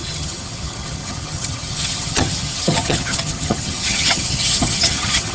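A few short, sharp knocks and clicks over a faint steady background, the loudest two about two and a half seconds in.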